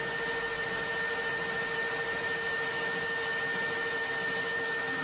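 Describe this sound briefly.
Metal lathe running and turning a brass washer, with a steady machine whine from the drive.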